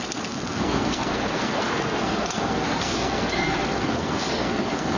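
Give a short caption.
Pot of ramen noodles boiling hard on a gas burner.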